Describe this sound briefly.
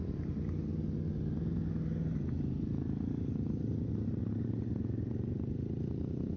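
Motorcycles running on the road, heard from a camera on one of the bikes: a steady low engine drone mixed with wind noise.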